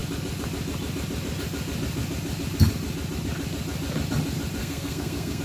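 A motor engine idling steadily with an even low pulse, and a single sharp thump about two and a half seconds in.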